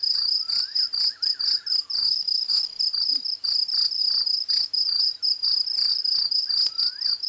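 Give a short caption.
Crickets trilling in a dense, fast-pulsing night chorus, loud and steady.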